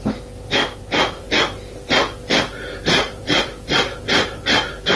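Quick, repeated puffs of breath, about a dozen at two to three a second, blowing loose static-grass flock off a freshly flocked figure.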